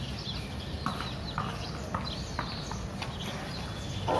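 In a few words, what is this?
knocks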